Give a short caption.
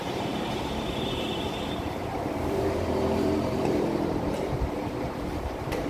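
Steady mechanical drone of running machinery.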